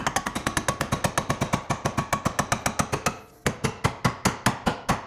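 A fast, even train of metal hammer blows, about ten a second, driving a pickle fork to split the lower ball joint of a classic Mustang's lower control arm from the spindle. The blows stop briefly about three seconds in, then resume a little slower.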